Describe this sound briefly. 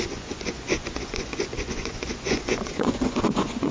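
A pen with a 0.5 mm bullet tip writing on paper: a continuous run of small scratching strokes.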